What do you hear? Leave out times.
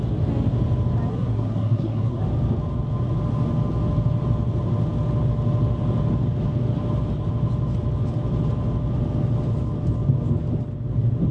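Copenhagen S-tog electric commuter train running along the line, heard from inside the carriage.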